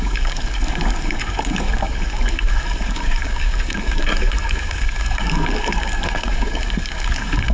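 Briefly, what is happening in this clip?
Underwater sound on a shallow coral reef, picked up by a submerged camera: a steady low rumble of moving water with many scattered sharp clicks and crackles.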